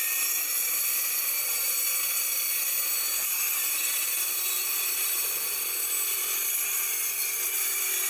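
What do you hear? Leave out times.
Electric power saw running steadily as it cuts lengthwise through a wooden board, ripping off a narrow strip.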